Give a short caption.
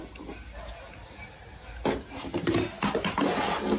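Rustling and crinkling of a disposable diaper being fastened, with scattered sharp clicks and taps from handling on a plastic table.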